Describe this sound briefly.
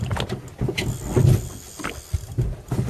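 Wind buffeting the microphone on a small boat.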